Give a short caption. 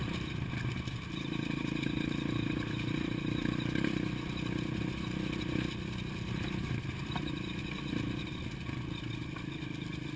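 Dirt bike engine running steadily while riding over a gravel railway bed.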